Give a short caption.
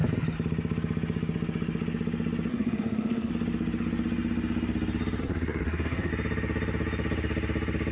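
Honda CRF250's single-cylinder four-stroke engine idling through an aftermarket FMF header pipe and muffler.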